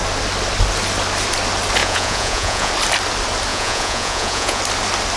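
Small rocky mountain stream running in a steady rush of water, with a few faint ticks about two and three seconds in.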